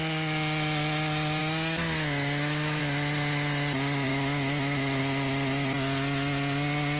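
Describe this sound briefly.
Stihl MS 880 two-stroke chainsaw running flat out under load, ripping lengthwise through a large old poplar log in a chainsaw mill.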